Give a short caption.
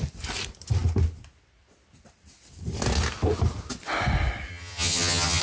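Old paper rustling and crinkling as books and papers are handled.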